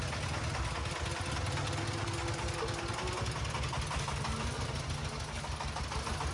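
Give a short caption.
A công nông's single-cylinder diesel engine running with a fast, steady chug while the tractor-truck is driven slowly.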